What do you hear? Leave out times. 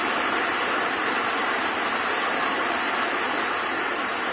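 Heavy rain pouring down, a loud, steady, even hiss.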